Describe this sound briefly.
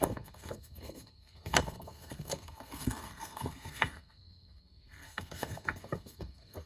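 Paper and cardboard packing being handled: sheets rustling and booklet pages being turned over the open fan box, in irregular bursts with short quiet gaps.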